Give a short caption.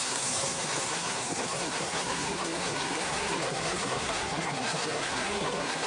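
Indian Railways express passenger coaches passing close by at speed, their wheels clattering steadily over the rail joints in a loud continuous rush.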